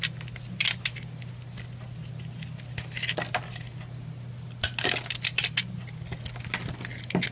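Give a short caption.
Snap-off utility knife blade cutting into a hard bar of soap: crisp, crunchy scraping cuts in irregular clusters as slices and chips break away, over a faint steady low hum.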